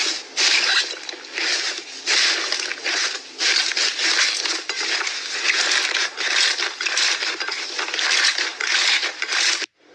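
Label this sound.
aluminium foil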